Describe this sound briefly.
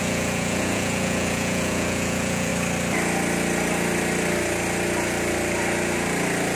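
Small petrol engine running steadily, most likely a brush cutter clearing grass.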